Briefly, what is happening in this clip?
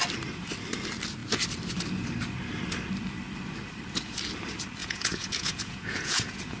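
Handling sounds of a watch strap being threaded through its keepers.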